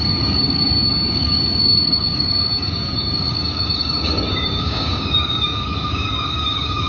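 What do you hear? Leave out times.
Freight train of loaded hopper wagons rolling past at speed.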